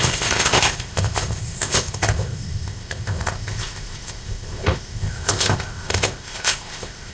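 Light clicks, taps and faint rustles of stationery being handled on a desk: sticker sheets, paper and small tools picked up and set down. There is a quick flurry in the first second, then scattered single clicks.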